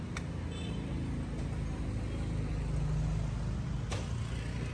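Steady low rumble of street traffic, with two sharp knocks a little under four seconds apart: a cleaver chopping into a young green coconut.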